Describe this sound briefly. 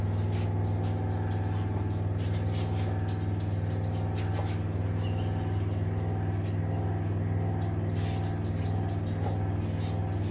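Steady low hum of an electric oven running at full baking heat, with a few faint light clicks now and then.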